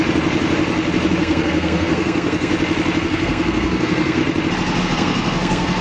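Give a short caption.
An engine running steadily at a constant speed.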